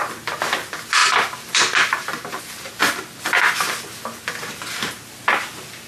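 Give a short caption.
Irregular crinkles, clicks and taps of a disposable aluminium foil tray being handled as veal cutlets are turned by hand in beaten egg, in scattered clusters with short quiet gaps.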